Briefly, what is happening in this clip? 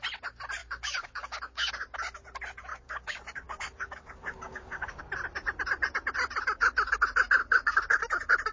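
Chukar partridge calling.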